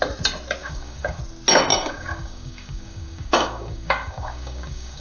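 Wooden spoon stirring diced carrots and onions in a metal stockpot, scraping the bottom and knocking against the pot a few times, the loudest knock a little under two seconds in.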